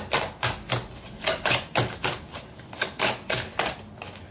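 A deck of tarot cards being shuffled by hand, giving a quick, irregular run of sharp card clicks and slaps that thins out near the end.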